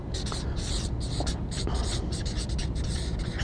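Marker pen writing on flip-chart paper: a run of short, irregular scratchy strokes as a word is written out.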